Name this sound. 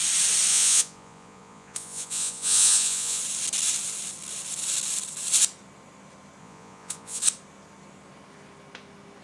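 Tesla coil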